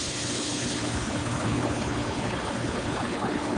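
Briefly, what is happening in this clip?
Amtrak electric train at a platform: a steady hum with several fixed tones.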